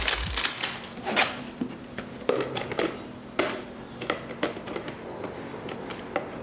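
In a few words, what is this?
plastic container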